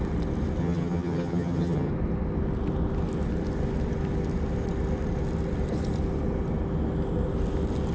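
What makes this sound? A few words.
machinery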